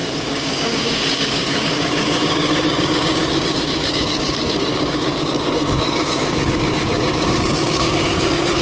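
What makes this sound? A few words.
diesel locomotive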